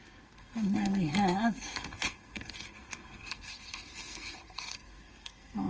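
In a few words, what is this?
ink pad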